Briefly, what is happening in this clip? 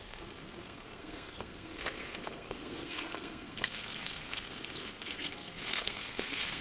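Soft rustling and light clicks as strawberry plants are parted by hand and a berry is picked, over a steady outdoor background.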